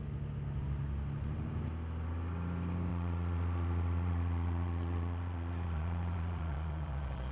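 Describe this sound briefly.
Mercedes-Benz Unimog U1700L truck's diesel engine running at low speed as the truck crawls along.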